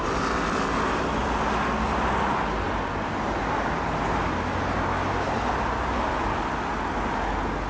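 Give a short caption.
Steady road-traffic noise mixed with the distant jet roar of a Boeing 747-400 on final approach.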